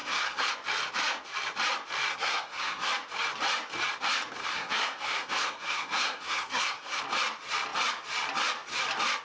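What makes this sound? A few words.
handsaw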